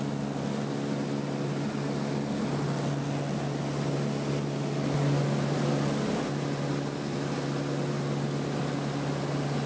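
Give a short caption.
Light aircraft's piston engine and propeller droning steadily, heard from inside the cabin with wind rushing past.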